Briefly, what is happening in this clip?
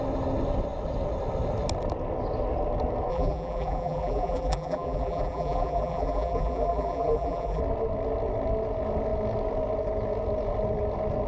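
Road and wind noise from a mountain bike riding along asphalt, picked up by a camera moving with it. There is a steady rumble, a hum that slowly rises and falls in pitch, and a few sharp clicks.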